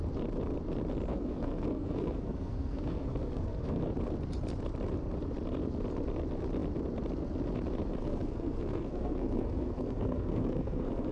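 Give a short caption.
Steady wind rushing over the microphone of a GoPro Hero 9 while riding a road bike: a constant low rumble.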